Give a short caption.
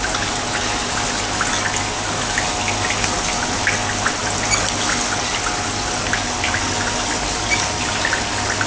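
Water trickling and pouring steadily over a low steady hum.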